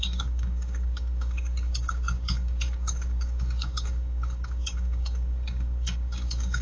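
Typing on a computer keyboard: a quick, irregular run of keystroke clicks as a username and password are entered. A steady low hum runs underneath.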